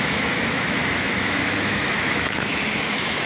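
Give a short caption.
2008 Mazda 3's 1.6-litre four-cylinder engine idling steadily, under a steady outdoor hiss.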